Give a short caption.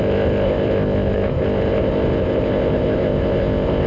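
Ultralight aircraft's two-stroke engine running steadily at cruise power with wind rush over the microphone.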